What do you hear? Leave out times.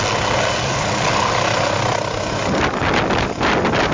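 Small turbine helicopter running on the ground: a steady rotor beat under a high turbine whine that slowly rises in pitch.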